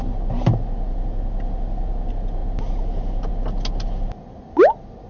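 Steady low rumble inside a parked car's cabin, with a sharp click about a second in as the sun visor is handled. The rumble cuts out near the end, and a short rising whistle-like tone follows.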